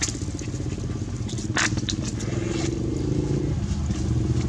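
A small engine running steadily with an even low pulse, growing slightly louder toward the end. Over it come scattered sharp crunching clicks from a macaque biting and chewing a fresh green vegetable, the loudest a little under two seconds in.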